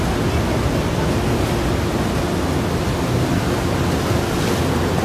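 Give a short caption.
Ocean surf: waves breaking and white water foaming over the shallows, a steady rushing noise without separate crashes.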